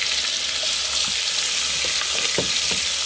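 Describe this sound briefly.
Chicken thighs frying in a hot skillet on a camp stove.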